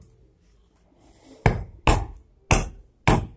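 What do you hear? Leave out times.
Small carving hatchet chopping into a boxwood spoon blank held on a stump.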